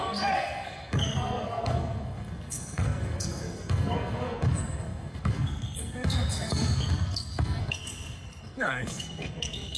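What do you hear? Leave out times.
Basketball bouncing and being dribbled on a hardwood gym floor, as a run of short knocks, with players' voices calling out over it, echoing in a large gym hall.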